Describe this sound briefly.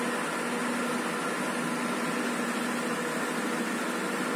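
2010 Lohia LSL6 six-shuttle circular looms weaving polypropylene tape fabric at full speed: a loud, steady mechanical din with several high steady tones and no pause.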